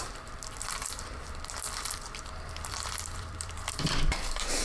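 Glossy slime mixed with foam beads being stretched and squeezed by hand, giving faint scattered crackles and bubble pops, with a louder burst of crackling about four seconds in.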